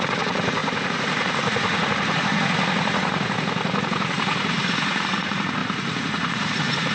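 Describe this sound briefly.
CH-47 Chinook tandem-rotor helicopter hovering low.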